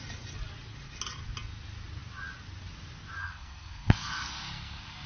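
Bajji frying quietly in hot oil in an aluminium kadai. The sizzle has died down, which is the cue that they are cooked through. About three and a half seconds in there is a sharp metallic clink as the wire spider strainer knocks against the pan while lifting them out.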